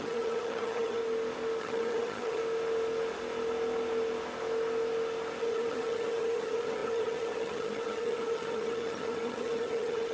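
Car ferry's machinery running as the ship comes alongside the berth: a steady drone with one constant mid-pitched tone over an even rushing noise.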